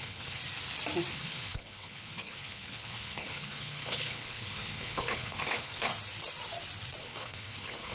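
Potato and pointed gourd slices sizzling in hot oil in a metal kadai while a metal spatula stirs them, scraping and clinking against the pan at irregular moments, with one sharp knock about one and a half seconds in.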